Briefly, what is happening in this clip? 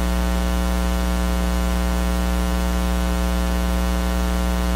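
Steady electrical mains hum with a buzz of many overtones and a layer of static hiss, unchanging throughout: the noise of an audio line that recorded no actual sound.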